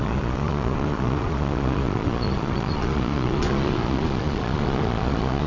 Bretwalder Ave, Leabrook SA, Australia - Soundscape before dawn
Recording from 5:10 am (fifty minutes before sunrise). Within the general distant traffic ambience, you can hear, in early part of the recording, after a distant dog barking, in the foreground, a tawny frogmouth hooting; later, amongst other birds such as magpies, you can hear distant kookaburras.